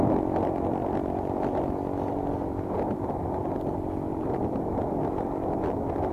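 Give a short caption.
Motorcycle engine running steadily at cruising speed under a low rumble of road and wind noise.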